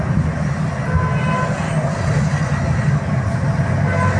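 Steady low engine rumble of motor vehicles, with a few short, faint high tones over it.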